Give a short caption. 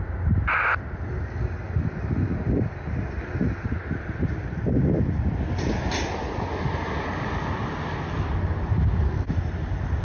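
Distant freight train rolling past, a steady low rumble with wind on the microphone.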